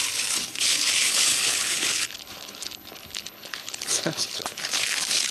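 Crinkling and rustling, in two spells of a second or so: one about half a second in and another near the end.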